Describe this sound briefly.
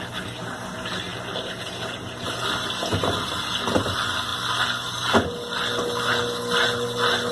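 Consul Maré Super top-loading washing machine draining, its pump running and water rushing out, with a few knocks.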